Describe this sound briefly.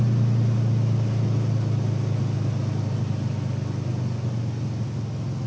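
2014 Toyota Tacoma's TRD exhaust.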